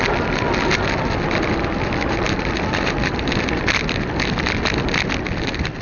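Wind buffeting the microphone of a bicycle-mounted camera over the rumble of the tyres on the road, with frequent small knocks and rattles as the bike and camera mount go over the uneven surface. The sound fades out near the end.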